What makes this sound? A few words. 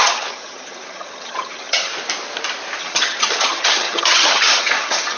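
plastic wrapper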